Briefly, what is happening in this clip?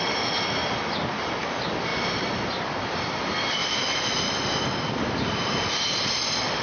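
A VRE commuter train's bilevel passenger coaches rolling past as the train pulls out, steady rumble with light clicking of wheels over rail joints.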